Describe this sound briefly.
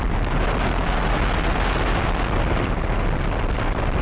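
Wind rushing and buffeting over the microphone of a Kawasaki Ninja 650 on the move, with the motorcycle's engine running underneath, steady and loud with gusty swells.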